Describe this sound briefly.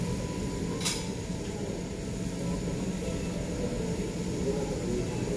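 Steady low rumble.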